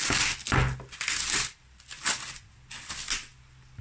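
Plastic cling film crinkling and rustling as it is peeled back off a glass baking dish, busiest in the first second and a half, then a few scattered crackles.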